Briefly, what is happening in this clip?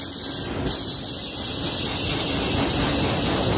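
Freight cars rolling past with steady wheel-and-rail noise and thin wheel squeal.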